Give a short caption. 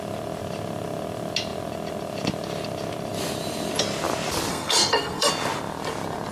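Scattered light metallic clicks and clinks of bolts, washers and a steel motorcycle cover bracket being handled and fitted by hand, in short clusters with pauses between.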